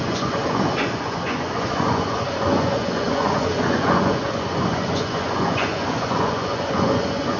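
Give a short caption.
The Kempton Great Engine, a huge triple-expansion steam engine, running: a continuous mechanical clatter from its moving rods, crossheads and valve gear.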